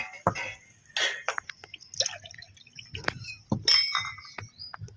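Steel spoon clinking and scraping against a small clay pot while stirring vegetables in water: a run of irregular clinks and light knocks, a couple of them ringing briefly, with a little splashing of the liquid.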